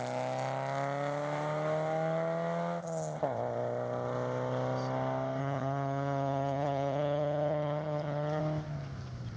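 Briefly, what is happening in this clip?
Rally car engine at full throttle as the car passes and pulls away up the stage.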